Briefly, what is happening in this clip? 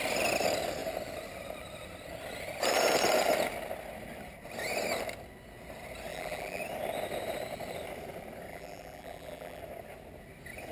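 Mini Recon 1/18-scale electric RC truck driving over gravel, its motor whine rising and falling with the throttle and its tyres crunching on the stones.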